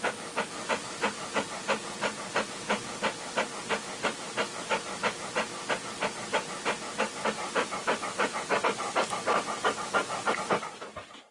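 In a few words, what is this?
dog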